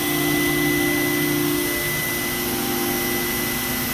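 Steady noise of engine-room machinery: an even roar with a thin, steady high whine.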